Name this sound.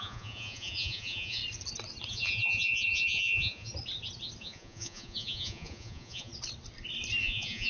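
birds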